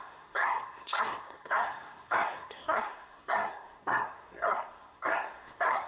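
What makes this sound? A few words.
dog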